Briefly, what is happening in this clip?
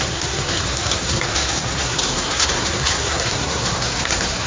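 A large fire crackling and popping as a sawmill's wooden buildings and timber burn, many sharp cracks over a steady noise.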